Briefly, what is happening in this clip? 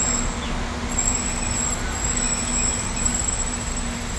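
Steady outdoor background noise: a low rumble with a faint steady hum, and a thin high-pitched whine that comes and goes over most of the stretch.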